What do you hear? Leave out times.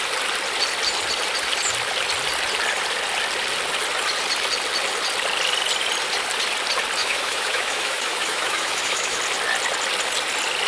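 Steady rush of flowing water, like a stream.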